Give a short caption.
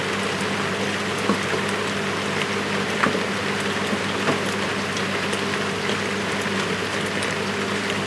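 Heavy rain falling steadily: an even hiss with single drops ticking sharply here and there.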